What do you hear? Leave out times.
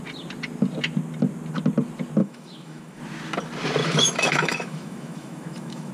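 Metal hand tools clinking, tapping and scraping against the gearbox of a BMW 330d during a clutch replacement: scattered clinks and clicks.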